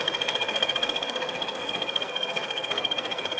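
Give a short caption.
English Electric Class 20 diesel locomotive running as it pulls slowly away, its engine note topped by a steady high two-pitched turbocharger whistle. The sound fades gradually as it draws off.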